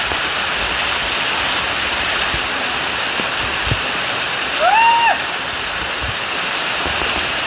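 Steady rush of a waterfall pouring onto rocks, mixed with heavy rain. A short high-pitched shout from a person about five seconds in.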